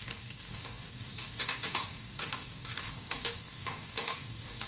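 Butter sizzling on a steel teppanyaki griddle as it is browned, with metal spatulas scraping and clicking against the plate. From about a second and a half in the spatulas chop down repeatedly, giving several sharp clicks a second.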